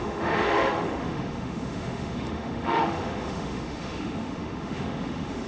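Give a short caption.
Freight train cars rolling past, a steady rumble and clatter of wheels on rail.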